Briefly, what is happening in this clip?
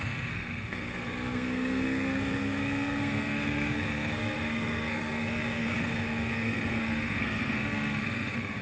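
Enduro motorcycle engine heard from the rider's seat, running steadily under way.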